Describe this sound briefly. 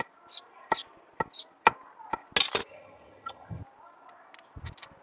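Knife cutting and trimming a block of styrofoam into a small fishing float.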